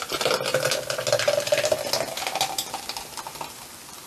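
A person slurping a spoonful of thick, ice-blended protein shake, a wet sucking sound with many small clicks lasting about three seconds. It sounds really creamy going in.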